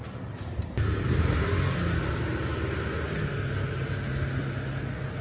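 A motor vehicle passing on a road, its engine and tyre noise rising suddenly about a second in and slowly fading.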